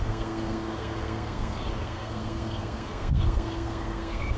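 Small birds chirping repeatedly over a steady low hum, with one brief thump about three seconds in.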